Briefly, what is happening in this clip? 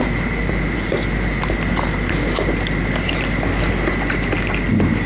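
Close-miked eating sounds: chewing and small mouth and handling clicks.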